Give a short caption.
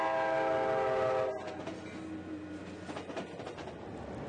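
Diesel commuter locomotive's multi-note air horn.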